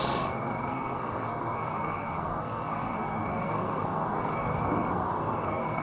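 Crickets chirping: short, evenly spaced trills at two slightly different high pitches, taking turns, over a faint background hiss.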